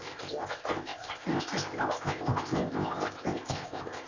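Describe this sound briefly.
Water splashing and sloshing in a basin of bathwater with a cat sitting in it, a dense run of small irregular splashes.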